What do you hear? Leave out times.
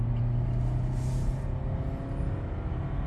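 2023 Toyota Camry XSE on the move, heard from inside: the four-cylinder engine's note climbs slowly as the car gathers speed, over steady road and tyre noise.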